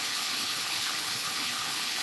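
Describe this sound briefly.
Tap running hot water in a steady hiss.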